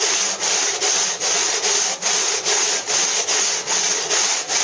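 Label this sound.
hand saw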